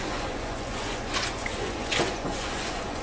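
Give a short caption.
Soft poğaça dough being kneaded by a gloved hand in a glass bowl.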